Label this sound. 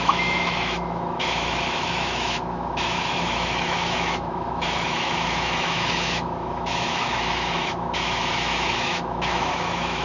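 airbrush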